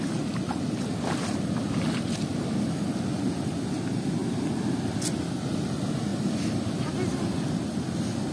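Steady rush of river water pouring through a sluice gate in a strong current, an even low noise with no change.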